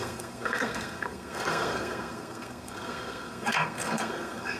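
A few sharp clicks and knocks from objects being handled, with a rustle between them; the loudest, a sharp click, comes about three-quarters of the way through.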